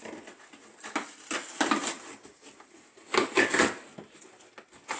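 Cardboard shipping box being torn open by hand, its tape and top strip ripped off in several short, rough pulls, the loudest about three and a half seconds in.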